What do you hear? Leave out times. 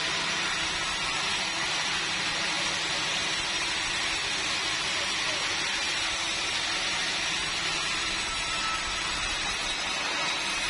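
Sawmill band saw running steadily: a continuous, even machine noise with no distinct knocks or breaks.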